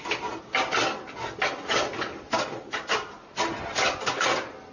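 Steel angle lever and rods of a Craftsman GT18 seat-angle plow clicking, clunking and scraping as the blade is worked through its angle positions: a run of irregular metal knocks about two a second.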